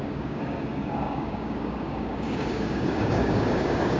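Airport people-mover train running into the platform and stopping, a steady rumble. About two and a half seconds in a loud hiss joins as the train and platform-screen doors slide open.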